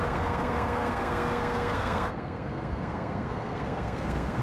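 Steady city background noise, a distant traffic wash with a faint steady tone in it. About two seconds in it cuts abruptly to a quieter, duller indoor room tone.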